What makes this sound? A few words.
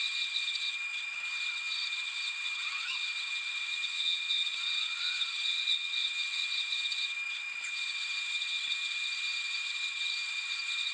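metal lathe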